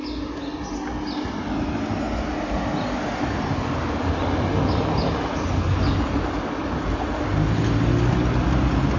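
City street traffic: cars driving through an intersection. A steady rush of tyres and engines grows a little louder, with an engine hum swelling near the end as a car passes close. A few faint bird chirps come in the first half.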